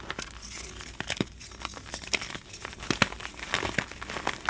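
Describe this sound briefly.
Hands crushing and squeezing crumbly chunks of reformed gym chalk in loose chalk powder: dense, irregular crunching and crackling.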